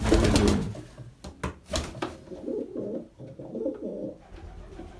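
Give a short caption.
Racing pigeons cooing in a small wooden loft.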